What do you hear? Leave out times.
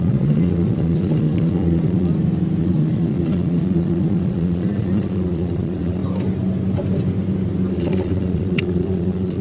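Steady low motor hum.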